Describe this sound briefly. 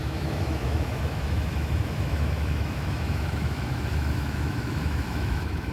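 Express train's passenger coaches rolling past close by.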